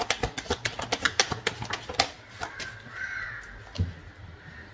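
Tarot cards being shuffled: a fast run of crisp papery clicks for about two seconds, then a few scattered taps. A short harsh call comes about three seconds in.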